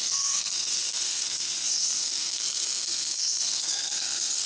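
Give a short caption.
Shrimp on bamboo skewers sizzling faintly on a flat stone slab heated by a wood fire.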